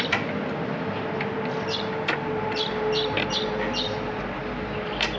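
Birds chirping in short, repeated calls, with a few sharp clicks and a steady hum underneath.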